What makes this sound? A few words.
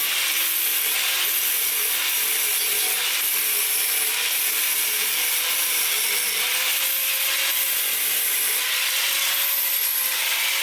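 angle grinder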